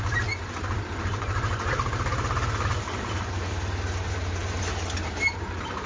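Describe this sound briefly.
Farm tractor's diesel engine running steadily at low speed under load, with an even, pulsing low rumble.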